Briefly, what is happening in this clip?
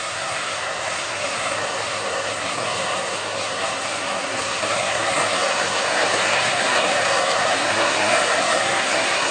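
Diesel engine of a large John Deere row-crop tractor pulling a corn planter, a steady engine drone that grows louder as the tractor comes close.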